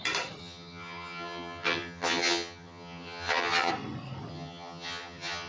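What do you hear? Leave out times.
Steel utensils clinking against a steel kadhai as cashews are tipped from a plate into hot oil and stirred with a slotted spoon: a string of sharp metallic clinks at irregular intervals.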